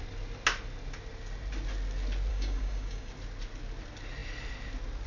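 A sharp click about half a second in, then a few faint ticks and knocks over a steady low hum: a piano accordion's bottom bellows strap being unfastened and the instrument handled.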